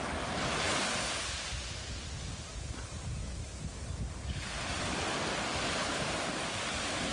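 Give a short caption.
Small waves washing up a sandy beach.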